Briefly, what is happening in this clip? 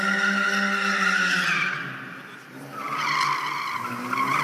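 A car drifting in circles.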